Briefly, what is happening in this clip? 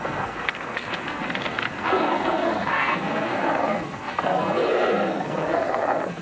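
Coyotes snarling and growling as they fight over a carcass.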